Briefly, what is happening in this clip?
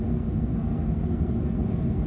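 Cabin noise of a taxiing Boeing 737-500: the CFM56-3 turbofans' steady low rumble and hum, heard through the fuselage.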